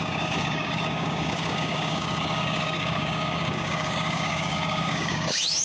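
Strela-10 air-defence vehicle's diesel engine idling steadily. Near the end a whine sweeps quickly upward in pitch as its missile launch begins.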